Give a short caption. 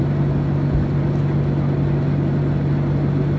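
Steady low mechanical hum over faint room noise.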